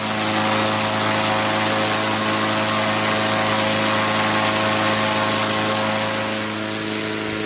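Engine-driven inflator fan running steadily, blowing cold air into a hot-air balloon envelope: a constant engine note over rushing air. It gets slightly quieter about six and a half seconds in.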